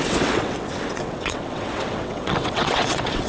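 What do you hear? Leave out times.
Scattered clicks and light knocks of camp gear being handled.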